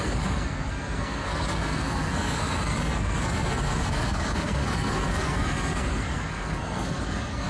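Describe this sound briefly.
Typhoon winds gusting hard, with heavy wind rumble buffeting the microphone, rising and falling in strength.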